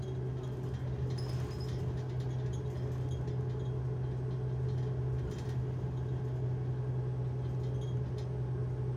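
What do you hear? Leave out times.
Inside a 2007 New Flyer D40LF diesel city bus under way: its 8.9 L Cummins ISL engine and drivetrain run with a steady drone, with a few sharp rattles.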